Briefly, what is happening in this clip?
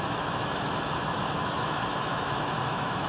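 Fire engines running steadily, their pumps feeding the hose streams: a continuous engine drone under a wash of noise.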